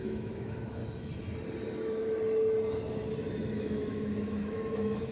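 Double-stack container well cars of a Union Pacific intermodal train rolling past at speed: a steady rumble of steel wheels on rail, with a ringing tone that grows louder about two and a half seconds in.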